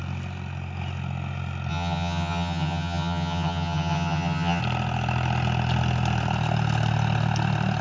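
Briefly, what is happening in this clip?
Farmtrac 60 tractor's three-cylinder diesel engine running steadily under load while pulling a disc harrow through tall green crop.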